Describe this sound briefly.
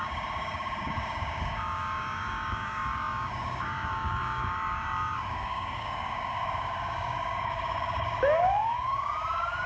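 Fire truck sirens. A steady high siren tone sounds throughout.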